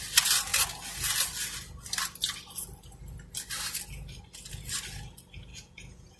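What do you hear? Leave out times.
Close-up eating sounds of a burrito being chewed: irregular, short, wet mouth noises that come and go throughout.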